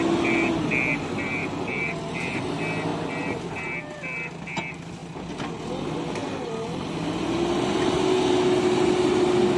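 JCB backhoe loader's diesel engine running and revving up and down as the loader bucket works the soil, with its reversing alarm beeping about three times a second until about halfway through. In the last few seconds the engine holds a steady high pitch.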